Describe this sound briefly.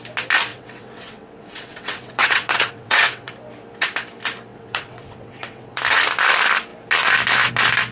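Bubble wrap popping under a plastic pipe rolled across it by hand: sharp pops in scattered clusters.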